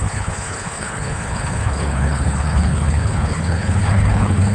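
Crickets chirping faintly, a steady run of short high chirps about three a second, over a low rumble that grows a little louder near the end.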